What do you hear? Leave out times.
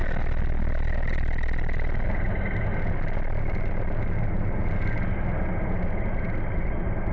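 Super Scooper water bomber skimming the surface to scoop water: its propeller engines running with the rush of water and spray against the hull, a loud, steady roar.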